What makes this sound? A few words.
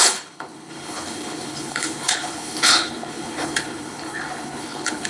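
airgun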